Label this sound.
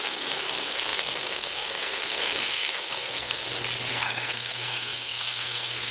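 frying food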